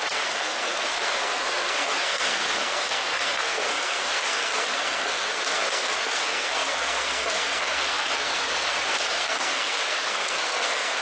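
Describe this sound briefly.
Steady rain, an even hiss with many separate drop hits standing out from it.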